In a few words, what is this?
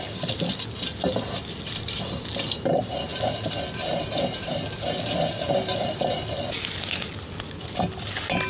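kitchen utensils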